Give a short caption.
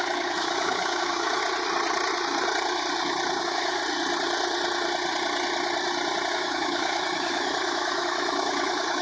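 Swaraj 843 XM 4WD tractor's three-cylinder diesel engine running steadily under load while it pulls a tillage implement through the soil in deep ploughing.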